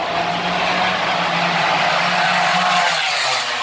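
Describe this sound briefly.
MotoGP racing motorcycles' four-cylinder engines passing one after another at full throttle, about six bikes. Each engine note rises to a peak and drops in pitch as the bike goes by.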